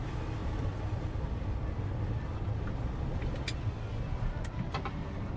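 Steady low rumble of a Mercedes-Benz Actros truck's engine and road noise, heard inside the cab on a downhill run. A few sharp clicks come in about three and a half and four and a half seconds in.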